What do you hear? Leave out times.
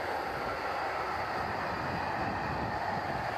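Freight train of tank wagons behind an E486 TRAXX electric locomotive rolling past close by.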